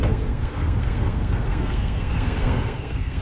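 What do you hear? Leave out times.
Mountain bike riding a dirt trail: wind buffeting the action camera's microphone in a steady low rumble, with tyre noise and frequent clatters and knocks as the bike rattles over bumps.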